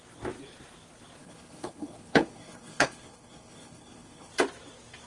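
Plastic engine cowling of an Evinrude 225 outboard clacking and knocking as it is pressed down and seated on the engine, with about half a dozen separate knocks, the loudest about two and a half seconds in.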